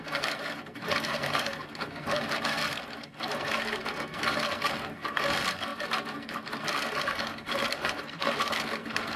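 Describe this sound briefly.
Handi Quilter Infinity longarm quilting machine stitching continuously, the needle running rapidly through the quilt layers. The stitching sound dips briefly many times as the machine travels the pattern.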